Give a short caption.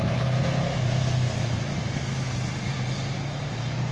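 Motorcycle engine running as the bike rides away.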